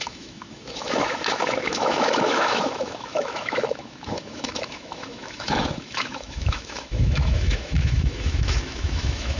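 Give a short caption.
Rhino moving in a mud wallow: wet mud and water sloshing in irregular bursts.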